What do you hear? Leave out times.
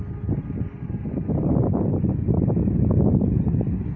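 Wind buffeting the microphone in irregular gusts, loudest in the first part, over steady traffic noise; later two passing engines swell and fade.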